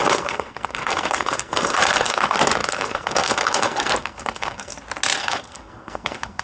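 Holographic foil pouch crinkling and crackling as hands open it and pull out the sample sachets inside. The crackle thins out near the end.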